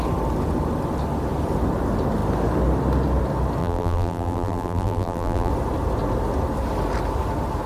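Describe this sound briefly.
DAF truck's diesel engine and road noise heard inside the cab while driving: a steady low rumble with a faint steady whine above it.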